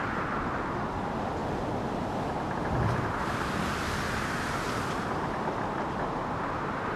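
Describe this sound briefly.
Wind and rough sea.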